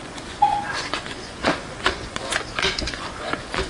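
Glossy Topps Chrome baseball cards being flicked through by hand: a run of sharp clicks and snaps as each stiff card is slid off the stack, most of them in the second half.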